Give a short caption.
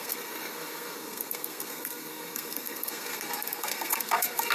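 Scattered light metallic clicks and clatter from a galvanized sheet-metal dust hood and locking pliers being handled and the rivets worked into their holes.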